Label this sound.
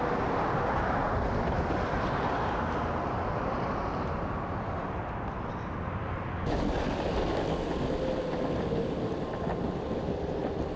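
skateboard wheels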